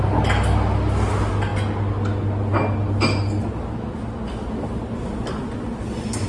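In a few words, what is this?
café clatter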